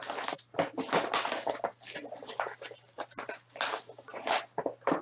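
Crinkling and tearing of a plastic or foil wrapper as a sealed trading card box or pack is torn open, in a rapid, irregular string of short rustles.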